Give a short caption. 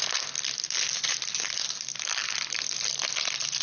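Foil wrapper of a chocolate surprise egg crinkling and tearing as it is peeled off by hand.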